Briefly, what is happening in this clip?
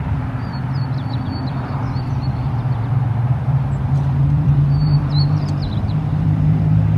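A low, steady motor hum that grows slowly louder, with a bird chirping in three short bursts over it.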